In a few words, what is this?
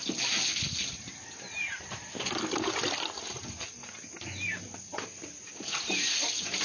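water splashing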